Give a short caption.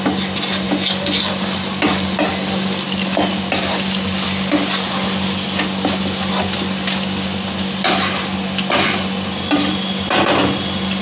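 A spatula stirring taro stolons and shrimp in a wok over a soft sizzle, with frequent irregular scrapes and clicks against the pan as the mustard paste is mixed through.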